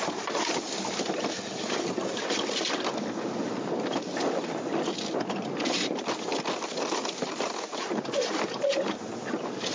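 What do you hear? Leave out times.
A summer toboggan sled running down a fiberglass trough run: a steady rushing rumble with frequent clicks and knocks from the sled in the channel.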